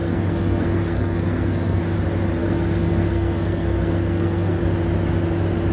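Steady low mechanical hum that holds one pitch throughout, over an even rushing noise.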